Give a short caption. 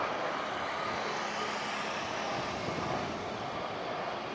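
Jet airliners landing, the steady rush of their engines as each passes close.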